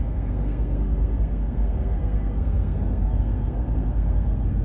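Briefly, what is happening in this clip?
Diesel engine of a slow-moving yellow engineering train, running steadily: a low rumble with a steady hum.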